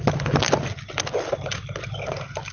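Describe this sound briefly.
Dry grass rustling and crackling with scattered sharp clicks as a landed fish flops on the ground and is handled.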